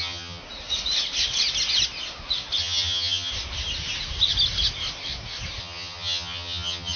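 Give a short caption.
A large flock of rose-ringed parakeets calling all at once.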